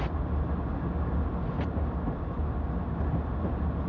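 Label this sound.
diesel locomotive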